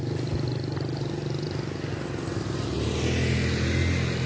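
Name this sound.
motorcycle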